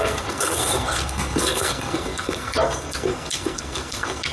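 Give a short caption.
Wooden chopsticks clicking irregularly against a ceramic bowl, with chewing and mouth sounds of eating.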